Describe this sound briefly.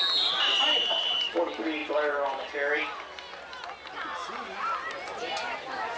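Spectators in the stands talking over one another in loose, indistinct chatter.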